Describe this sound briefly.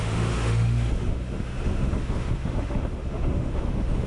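Vehicle engine running steadily under load, heard from inside as it climbs a steep street, its pitch rising and falling with the throttle.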